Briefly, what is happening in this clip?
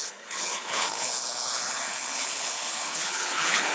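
Several radio-controlled off-road race trucks running flat out round a dirt track, their motors buzzing and revving, the pitch repeatedly rising and falling as they throttle up and off through the turns and jumps.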